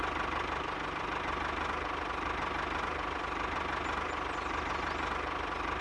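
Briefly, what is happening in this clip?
Small diesel engine of a miniature two-wheel tractor running steadily at an even speed, with a fast, regular beat.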